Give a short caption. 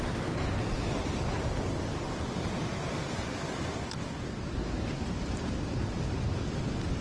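Rough sea surf breaking and washing over rocks in a steady roar of noise, with wind buffeting the microphone.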